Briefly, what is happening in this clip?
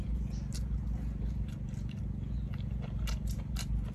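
Close-up mouth sounds of someone eating balut, a fertilised duck egg: chewing with scattered irregular wet clicks and lip smacks. A steady low hum runs underneath.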